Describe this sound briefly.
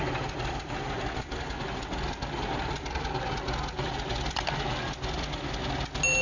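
Turbocharged Mitsubishi Fuso 6D22 straight-six diesel running steadily on a test stand after repair.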